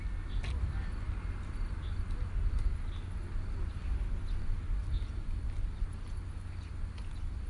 南濱公園, Hualien City - at Waterfront Park
Birdsong, Morning at Waterfront Park, Morning people are walking and jogging
Binaural recordings